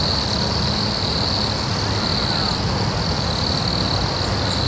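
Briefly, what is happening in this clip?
Chorus of wood crickets (Nemobius sylvestris) singing, a steady high-pitched trill that never breaks.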